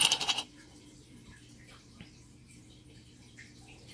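Small stone artifacts (arrowhead fragments, chert and petrified-wood pieces) clattering against each other in a bowl as fingers rake through them, a short rattling burst right at the start. After it only a few faint ticks.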